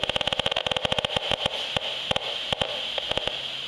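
Audio output of an HF35C RF analyser crackling with the radio pulses from a bank of wireless smart meters. A rapid run of clicks thins out to scattered clicks after about a second and a half, over a steady hiss.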